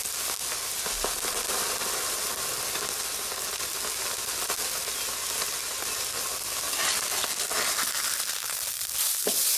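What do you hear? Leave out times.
Ribeye steak sizzling in clarified butter on a hot steel griddle plate: a steady frying hiss with scattered crackles.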